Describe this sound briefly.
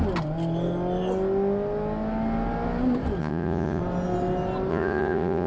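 Mazda Miata ND2's engine, heard from inside the cabin, accelerating hard in first gear with its pitch rising.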